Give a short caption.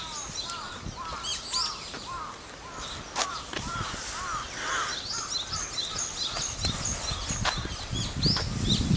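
Dawn birdsong.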